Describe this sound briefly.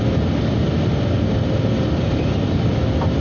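Train running steadily along the track, heard from the front cab: a continuous rumble of wheels on rails with a faint held tone that drifts slightly in pitch, and a few faint clicks.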